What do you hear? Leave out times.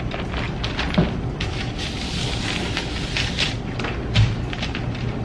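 Parchment paper rustling and crinkling as pizza dough is rolled out beneath it.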